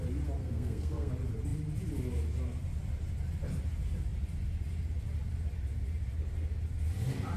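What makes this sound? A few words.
car engine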